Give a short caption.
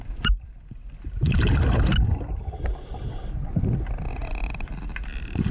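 Diver breathing underwater through a regulator.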